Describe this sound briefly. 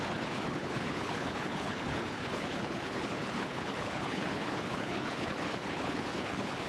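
Steady rush of a big river in monsoon flood, a fast, muddy, silt-laden torrent running at full spate.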